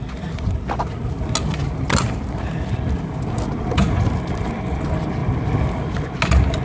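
Kick scooter rolling on asphalt, its wheels making a low steady rumble, with several sharp clacks from the scooter. The loudest clack comes about one and a half seconds in, and a quick double clack comes near the end.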